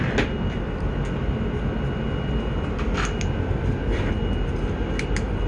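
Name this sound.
handling noise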